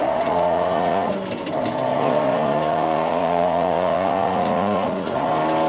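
Fiat 124 Spider Abarth's turbocharged four-cylinder engine, with a downpipe, high-flow catalytic converter and no muffler or resonator, heard from inside the cabin as the car accelerates hard. The pitch climbs, drops at an upshift about one and a half seconds in, climbs again, and drops at a second upshift near the end.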